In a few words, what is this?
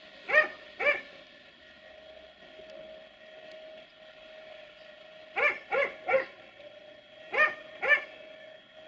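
dog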